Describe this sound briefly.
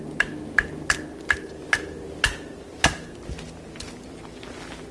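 A wooden baton knocks on the spine of a bushcraft knife, driving the blade down through a piece of wood.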